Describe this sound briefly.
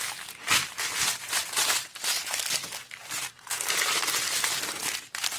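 Small clear plastic bags of diamond-painting drills crinkling and rustling as they are handled.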